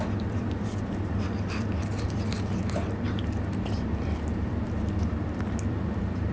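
A cat biting and chewing a fresh blade of cat grass: a run of crisp crunching snaps, thickest in the middle, over a steady low hum.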